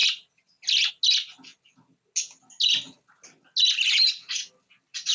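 Pet budgerigars chattering in a string of short, high chirps and squawks, about ten bursts with brief pauses between.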